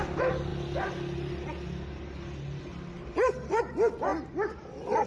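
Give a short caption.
Dog barking repeatedly in short runs of sharp barks through most of the stretch.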